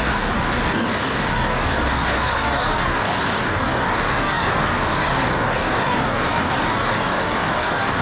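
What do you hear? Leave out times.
Kenworth semi truck's diesel engine running while hauling a loaded grain trailer down a gravel road, engine and road noise together.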